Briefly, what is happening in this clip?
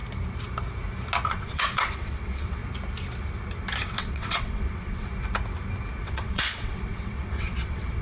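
Sharp plastic clicks and snaps from handling a Sharper Image dashboard camera and fitting its suction-cup mount, scattered irregularly.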